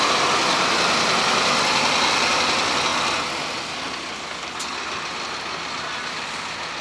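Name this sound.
truck engine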